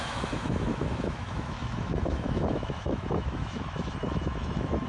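Single-engine propeller plane's engine and propeller passing low, loudest at the start and fading as it flies on. Gusts of wind buffet the microphone.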